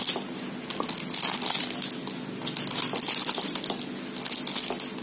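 Irregular crackling and rustling handling noise, like something crinkled close to the microphone, over a faint steady low hum.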